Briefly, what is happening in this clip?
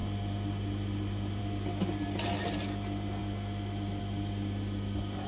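Sewing machine running steadily with a continuous hum as it stitches a collar onto a garment. A few short sharp noises break in now and then.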